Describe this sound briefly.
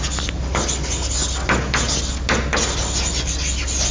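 Chalk writing on a blackboard: faint, irregular scratching and tapping strokes.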